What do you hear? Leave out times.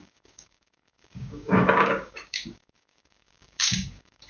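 Plastic K'nex pieces clicking and rattling as a model car is handled.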